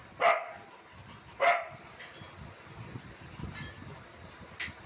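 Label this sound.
dog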